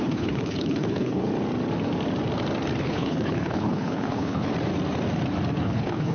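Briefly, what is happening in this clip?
Many motorcycle engines running together as a loud, steady drone, their pitches wavering up and down.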